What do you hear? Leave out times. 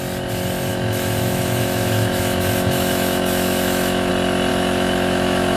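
Spray painting: the steady hiss of a compressor-fed paint spray gun over the running hum of its air compressor.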